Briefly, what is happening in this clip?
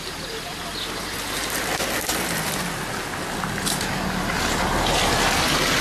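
Tyres hissing on a wet road as a vehicle passes.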